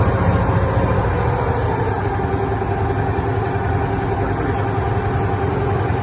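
A boat engine running steadily, its low, even drone holding without change.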